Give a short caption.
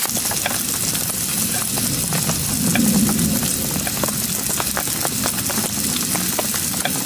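Pork sizzling and crackling in a hot cast-iron skillet on a wood stove, with a steady spitting hiss.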